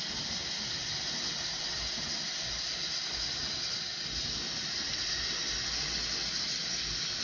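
Cold water running steadily from a kitchen faucet into a stainless steel saucepan of turkey giblets as the pot fills.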